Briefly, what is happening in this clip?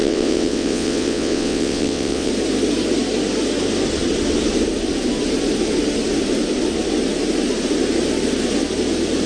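Steady roar of water rushing over rocks in rainforest cascades, holding constant throughout.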